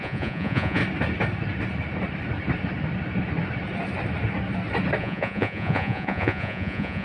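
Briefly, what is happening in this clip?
Hazara Express passenger train running at speed, heard from aboard: a steady rumble of wheels on the track with irregular clickety-clack as the wheels cross rail joints.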